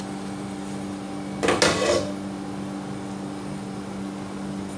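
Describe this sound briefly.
A steady low hum runs throughout.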